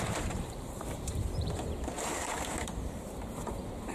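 Wind buffeting the microphone, with scattered light knocks and rustles as pots of tomato seedlings are shifted and lifted out of a cold frame.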